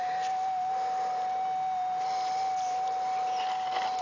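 Gold-prospecting metal detector giving its steady threshold tone, a single unchanging hum, with a few faint rustles near the end.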